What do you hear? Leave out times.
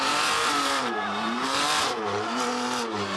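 A car engine revving hard.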